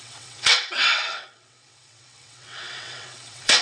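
Two sharp hand claps about three seconds apart, each followed by a short rushing hiss.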